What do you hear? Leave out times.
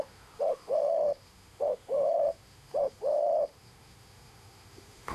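Spotted doves cooing: a run of repeated low, paired coos.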